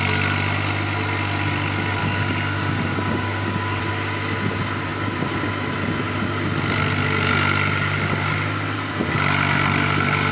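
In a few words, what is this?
tractor engine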